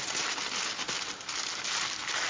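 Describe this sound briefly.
Aluminium foil crinkling and crackling as it is folded and crimped by hand into a closed packet, a near-continuous rustle with a few brief pauses.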